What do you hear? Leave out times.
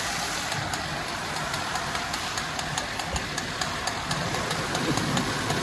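Fire hose spraying water onto a burning car, a steady hiss, over a fire engine's engine running.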